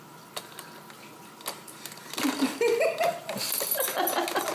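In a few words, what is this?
baby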